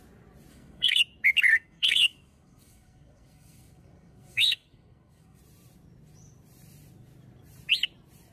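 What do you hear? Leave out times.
Red-whiskered bulbul singing: a quick phrase of about four loud, short notes.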